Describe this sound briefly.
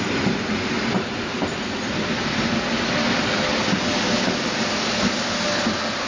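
Two coupled EN57 electric multiple units pulling in along the platform, wheels clacking over the rail joints.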